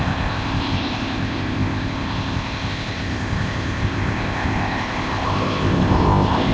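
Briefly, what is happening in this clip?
Two tractors' engines running under load as they pull ploughs through the field, a steady drone growing gradually louder as they approach. Gusts of wind on the microphone come and go several times.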